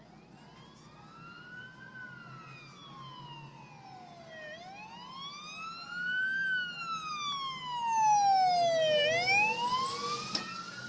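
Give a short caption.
Federal Signal sirens on a fire ladder truck, engine and rescue truck wailing together, their pitches sweeping up and down and overlapping.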